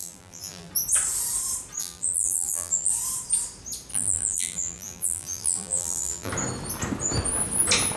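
Emperor tamarins calling: many rapid, very high-pitched chirps and squeaks, overlapping one another. A rustling noise joins near the end.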